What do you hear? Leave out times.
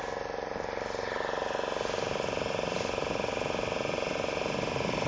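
A small motor boat's engine running steadily while underway, a continuous hum over a rushing wash of wind and water that swells and eases a little now and then.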